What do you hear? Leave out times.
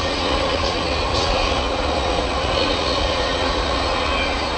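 Double-stack container cars of a freight train rolling by at speed: a steady rush of wheels on rail, with clanks and wheel squeal on the curve.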